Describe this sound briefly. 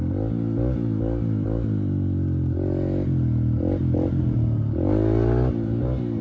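Dirt bike engine revving up and easing off again and again while the bike is ridden.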